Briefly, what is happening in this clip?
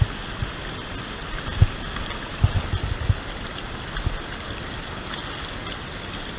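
Shallow rocky creek running over stones: a steady rush of water.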